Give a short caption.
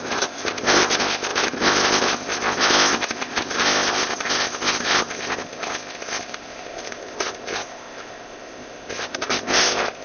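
Vacuum cleaner running with a steady whine as its floor nozzle sucks up a pile of lint and paper confetti.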